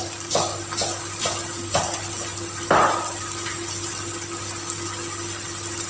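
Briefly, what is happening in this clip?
Kitchen handling noises over a faint steady hum.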